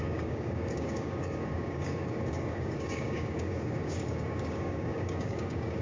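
Steady low rumble of machinery or ventilation filling the room, with light scattered ticks and rustles of pens and paper on the chart table.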